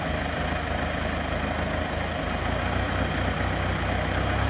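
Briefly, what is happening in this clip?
John Deere 2640 tractor's 4.5-litre four-cylinder diesel engine running.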